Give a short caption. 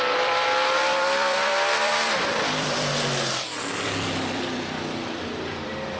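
Drag-racing car engines at full throttle, launching off the line and accelerating hard down the strip.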